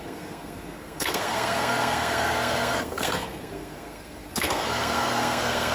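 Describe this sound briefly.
Strobel KA-ED automatic pad-stitching machine sewing a jacket's interfacing with its blind stitch.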